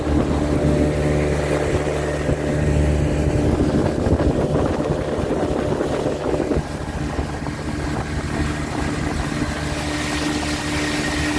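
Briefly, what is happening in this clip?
Speedboat engine running steadily at cruising speed, with the rush of the hull through the water.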